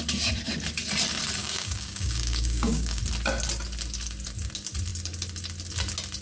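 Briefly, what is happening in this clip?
Beaten egg with spring onion and bird's-eye chilli frying in hot oil in a wok.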